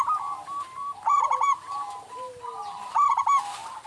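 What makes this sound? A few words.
zebra dove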